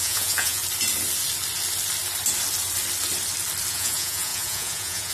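Sliced onions and freshly added chopped tomato sizzling steadily in hot mustard oil in a metal kadai, with a couple of faint clicks. The sizzle eases slightly toward the end.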